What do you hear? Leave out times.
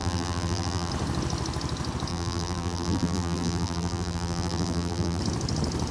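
A small aircraft tow tractor's engine running steadily as it tows a biplane, with small rises and falls in level.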